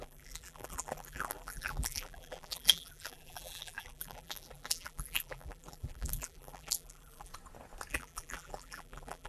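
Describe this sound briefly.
Close-miked eating of a creamy dessert with a spoon from a glass bowl: wet mouth sounds and chewing, with many small clicks and occasional crunches.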